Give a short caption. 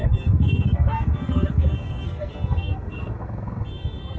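Many motorcycle engines running at low speed in a slow procession.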